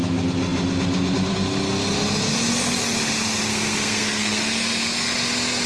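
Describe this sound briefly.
International super stock pulling tractor's turbocharged diesel engine running flat out under load as it drags the sled.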